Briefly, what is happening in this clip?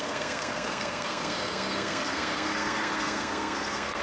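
Outdoor vehicle and traffic noise.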